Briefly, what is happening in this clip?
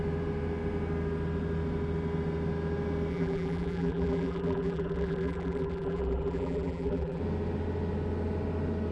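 Takeuchi excavator running under load, heard from the cab, as it swings and carries a concrete flare end section hung on chains from the bucket.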